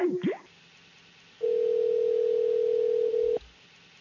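Telephone ringback tone: one steady ring about two seconds long, starting about one and a half seconds in and cutting off cleanly, the sign that the dialled line is ringing at the other end. Just before it, right at the start, comes a brief burst of sliding, warbling tones.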